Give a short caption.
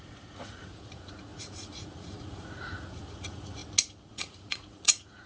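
Steel parts of a miniature locomotive's pony truck clinking and knocking together as they are handled and fitted by hand: a few sharp clicks.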